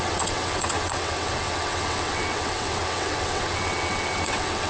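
A few light clicks of computer keys, over a steady low hum and hiss: three or four close together about half a second to a second in, then one more about four and a half seconds in.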